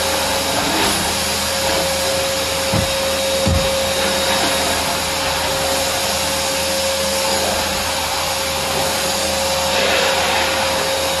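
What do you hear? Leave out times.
Canister vacuum cleaner running steadily as its floor head is pushed over a wooden floor: a constant whooshing noise with a steady hum-like tone.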